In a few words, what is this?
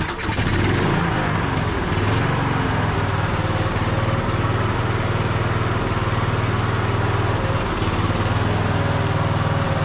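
lawn tractor engine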